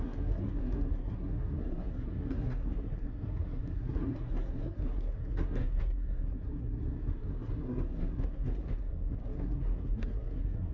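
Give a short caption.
Steady rumble of a ride over city pavement, with frequent rattles and clicks from a camera mounted on the moving vehicle.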